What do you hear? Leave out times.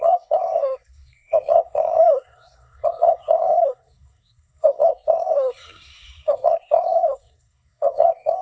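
Spotted dove cooing.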